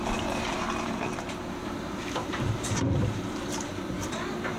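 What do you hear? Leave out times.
Beef meat stock poured from a stainless steel stockpot through a funnel into a glass mason jar, in two long pours with a short break between them.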